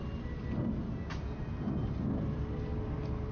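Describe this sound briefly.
Distant fireworks booming across open water.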